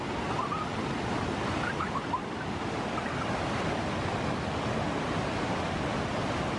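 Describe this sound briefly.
Loud, steady rush of a small waterfall cascading and splashing over rocks.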